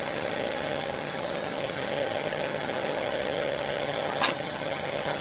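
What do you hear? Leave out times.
Tractor engine running steadily, with sharp knocks or clicks now and then.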